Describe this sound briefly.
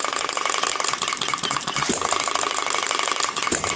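Model Upshur hit-and-miss engine running on its standard governor weights and springs: a fast, steady mechanical clatter of ticks.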